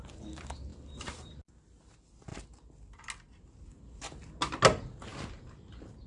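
Scattered light clicks and knocks, with one sharper, louder knock about four and a half seconds in.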